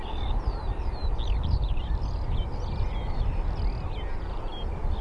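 Distant drone of the PZL M28 Skytruck's twin Pratt & Whitney turboprop engines on a low approach: a loud, uneven low rumble. Many birds chirp and whistle over it.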